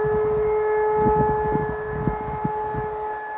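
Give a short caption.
Civil-defence warning siren sounding a steady single tone for a monthly test alarm.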